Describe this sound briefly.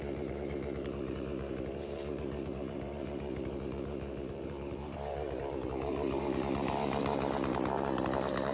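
Chainsaw engine running steadily.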